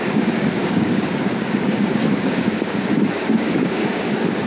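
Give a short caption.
Steady rushing background noise, an even hiss with no rhythm or distinct events.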